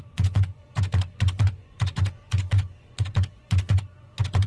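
Computer keyboard keys tapped in a steady rhythm as a beat: pairs of sharp keystrokes, each with a dull thump, about twice a second.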